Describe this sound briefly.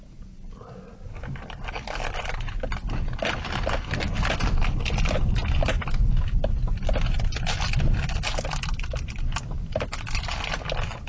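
A vehicle creeping over a rough dirt track, heard from inside the cabin. A low road rumble runs under a constant stream of clicks and rattles as the vehicle jolts over ruts.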